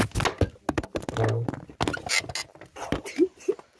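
A phone camera being handled and carried: a string of knocks, clicks and rustles, with a few short squeaks near the end.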